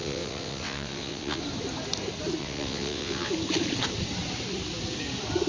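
A flock of feral pigeons cooing, several birds at once, their low, sliding calls overlapping continuously.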